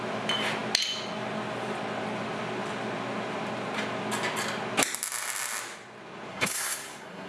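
Small cut-off wheel grinding into the rusted sheet steel of a 1939 Chevrolet's lower front quarter panel in several short bursts, throwing sparks. A steady hum runs underneath and stops about four and a half seconds in, and there are a couple of sharp metallic knocks about half a second in.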